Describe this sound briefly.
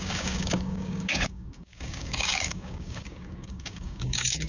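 Close-up eating sounds: mussel shells clicking and cracking as they are pulled apart by hand, with irregular crunches and rustles of paper and packaging.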